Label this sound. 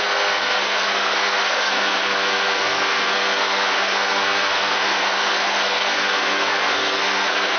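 lawn mower engine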